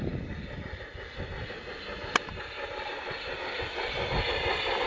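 Garden-scale model steam train, a locomotive pulling coaches, running along outdoor track with a steady rolling rumble and one sharp click about two seconds in.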